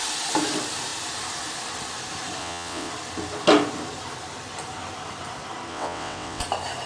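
Sweet corn kernels sizzling in butter in a steel pan, the hiss slowly dying away. A single loud metal clank about halfway through, and a few light clicks near the end.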